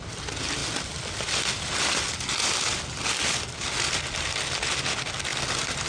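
Dry fallen leaves and grass rustling and crinkling as gloved hands part the leaf litter around a morel mushroom. It comes in several louder bursts in the first half, then goes on more softly.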